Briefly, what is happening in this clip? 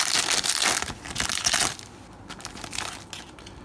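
Shiny foil wrapper of a Panini Adrenalyn XL trading-card pack crinkling and tearing as it is ripped open by hand.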